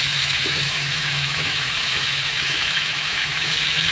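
Chicken pieces frying in hot oil in a kadai, a steady sizzle, as a spatula stirs them.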